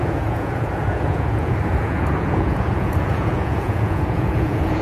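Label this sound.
ambient rumble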